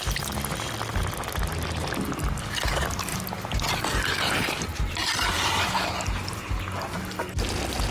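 A spoon stirring wet chicken curry in a clay pot: a few sloshing, scraping strokes from about two and a half to five and a half seconds in, with a sharp knock about halfway through.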